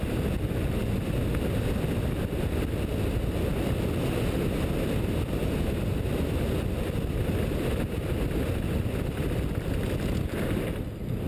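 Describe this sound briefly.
Wind rushing over a helmet camera and the tyre noise of a Cove Shocker downhill mountain bike running fast down a gravel road.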